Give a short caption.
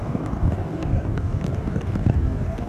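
Rain falling steadily with many small drop ticks, over the low rumble of a Boeing 737-800's CFM56-7B jet engines as the aircraft taxis on a wet runway.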